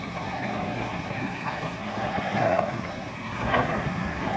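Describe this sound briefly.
Wind buffeting the microphone: a steady, rumbling noise that swells and drops.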